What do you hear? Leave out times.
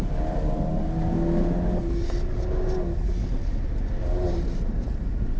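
Ford Focus ST's turbocharged four-cylinder engine, heard from inside the cabin, pulling hard and easing off in turn during an autocross run, with road and tyre noise underneath.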